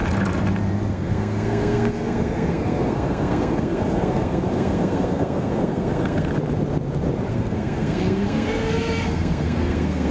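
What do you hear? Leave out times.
Daihatsu Charade G102's 1.3-litre four-cylinder engine at racing speed on a dirt autocross track, heard from outside the car, its pitch climbing under acceleration and dropping at each shift or lift several times over, over steady tyre and wind noise with a few brief knocks.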